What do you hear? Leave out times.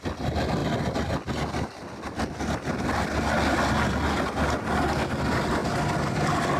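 Claas tractor running with a flail mulcher shredding dry maize stalks.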